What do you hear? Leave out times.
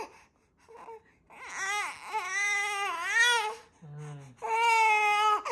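A four-month-old baby crying, about five long wails that arch up and down in pitch with short pauses for breath between them. The baby is crying from fright after being startled.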